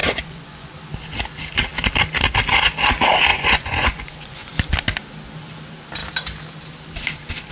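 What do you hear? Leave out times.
Pressed eyeshadow being scraped and dug out of a plastic palette with a pointed tool, in many short scratchy strokes, at times in quick runs, with the crumbled powder breaking off.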